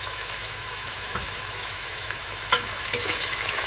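Sliced onions sizzling steadily in hot oil in a metal pressure-cooker pot while a wooden spoon stirs them, scraping and tapping against the pot. A sharp knock comes a little under three seconds in, and the crackle gets busier near the end.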